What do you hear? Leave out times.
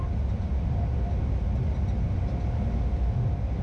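Combine harvester running steadily while cutting soybeans: a loud, dense low rumble with a faint steady whine above it.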